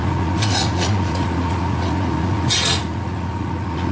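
Metal utensil clinking against a metal cooking pan twice, once about a second in and again near three seconds, as spice powders are added to onions in the pan, over a steady low hum.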